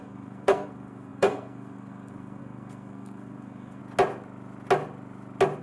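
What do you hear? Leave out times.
Dead blow hammer striking the edge of two ash slabs, driving their pegged joint together: eight sharp knocks, one on its own.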